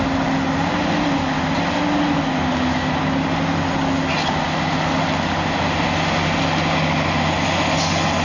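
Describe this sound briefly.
Caterpillar 375 LME hydraulic excavator working steadily, its diesel engine and hydraulics running under load as it digs and swings, with a Cat 769D off-highway dump truck idling alongside.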